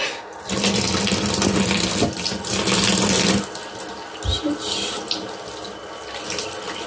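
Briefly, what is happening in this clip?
Kitchen tap running into a plastic sink basin while a wet cat is washed in it, with water splashing. The running water swells and drops back in several stretches.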